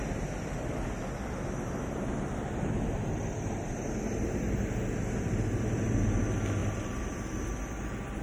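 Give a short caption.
Heavy wood-grinding machinery running steadily.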